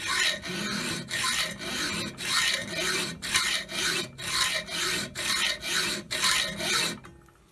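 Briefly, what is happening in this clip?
Hand hacksaw cutting through a small steel key held in a bench vise.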